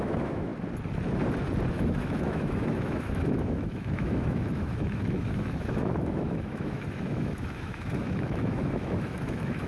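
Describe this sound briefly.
Wind buffeting a phone microphone mounted on a mountain bike's handlebars, mixed with the rolling rumble of knobby tyres on a gravel trail during a downhill ride.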